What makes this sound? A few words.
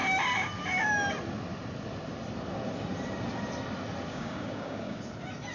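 rooster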